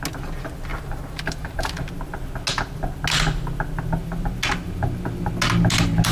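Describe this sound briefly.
Irregular clicks and taps of a backlit computer keyboard being handled and its keys pressed.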